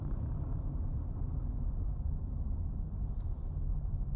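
Steady low rumble of a moving car's engine and tyres, heard inside the cabin through a dashboard camera.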